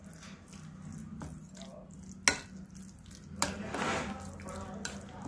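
A spoon stirring a thick, wet flattened-rice batter in a glass bowl, with a few sharp clinks of the spoon against the bowl.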